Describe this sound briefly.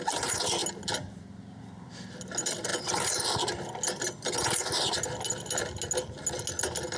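Recoil starter on a small four-stroke lawnmower engine being pulled again and again, each pull giving a rapid clatter as the engine is cranked over without catching.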